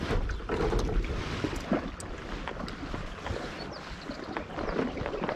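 Small waves lapping and sloshing, with scattered light clicks and taps.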